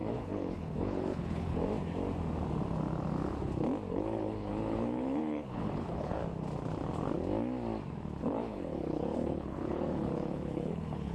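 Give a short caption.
Dirt bike engine revving up and down constantly as the throttle is opened and closed between corners, heard close up from a helmet camera.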